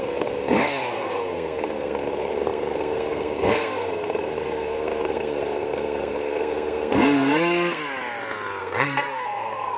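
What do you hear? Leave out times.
32cc two-stroke petrol engine of a large-scale RC buggy running at a steady idle.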